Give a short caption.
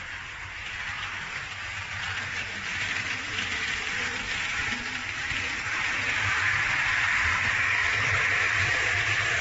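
Model diesel multiple unit running along the layout.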